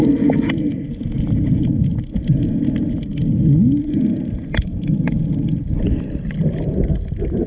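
Muffled underwater sound picked up by a submerged camera: water moving and gurgling around it as the swimmer moves, with low wavering tones that bend up and down and a few sharp clicks about four and a half seconds in.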